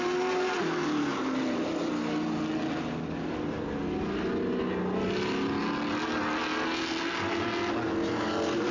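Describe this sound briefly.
Sportsman-class stock car engines racing on an oval, revving up and easing off lap after lap, the pitch climbing and falling over and over. Loud throughout, with two brief dips as the cars get farther away.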